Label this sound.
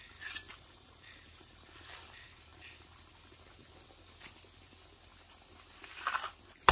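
chopping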